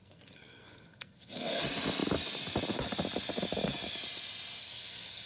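Air hissing out through a vacuum leak in a BMW engine's intake as breath is blown through a straw into a rubber glove stretched over the intake air boot. The hiss starts about one and a half seconds in with a few sharp crackles, then slowly fades away. It is the sign of an air leak in the intake.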